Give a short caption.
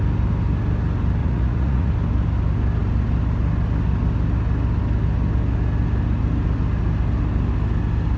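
An engine running steadily without revving: a constant low rumble with a faint steady whine above it.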